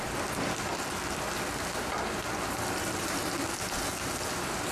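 Pepper-crusted flat iron steak searing in hot oil in a sauté pan: a steady sizzle with scattered small crackles.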